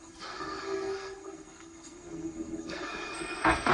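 Hot water from a tea kettle poured into a bowl of instant oatmeal, heard as a faint hiss of pouring in two short stretches. Near the end come two sharp knocks.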